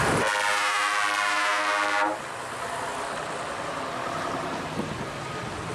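Vintage bus's horn sounding one long blast of about two seconds that cuts off suddenly, followed by the bus's engine and tyres on the wet road as it drives past.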